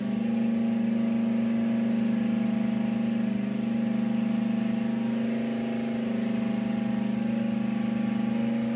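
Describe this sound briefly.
Holden 308 V8 stroked to 355 cubic inches, breathing through a Holley 750 four-barrel carburettor, running under load on an engine dyno and heard from the control room through the cell window.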